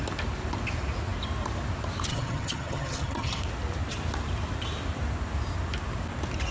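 Tennis balls being struck by rackets and bouncing on a hard court: a scattering of short, sharp pops, the loudest about three seconds in, over a steady low rumble.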